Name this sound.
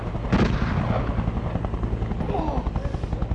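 helicopter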